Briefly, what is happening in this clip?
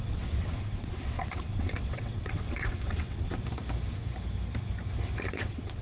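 Scattered small clicks and crinkles of a plastic oil jug being handled, its cap and foil seal being worked open, over a steady low hum.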